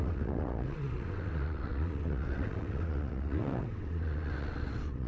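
Suzuki Bandit's inline four-cylinder engine running under way, its pitch falling and rising several times with the throttle, over a steady rush of wind noise.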